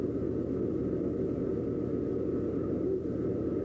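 Doosan DX140 excavator's diesel engine running steadily, heard from inside the cab, with a faint steady high whine above the low rumble.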